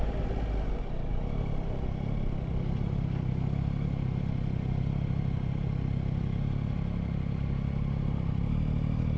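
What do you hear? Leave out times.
Yamaha Tracer 9 GT's 890 cc three-cylinder engine riding along, its revs rising and falling several times over a steady rushing noise.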